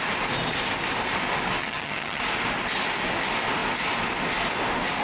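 Steady, loud noise of ice hockey play: skates scraping the ice and sticks clattering in a scramble in front of the net.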